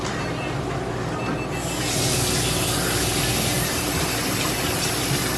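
A steady rushing hiss starts suddenly about two seconds in and holds level, over a low steady hum of room equipment.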